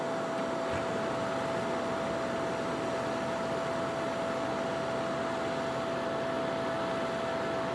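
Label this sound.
crane truck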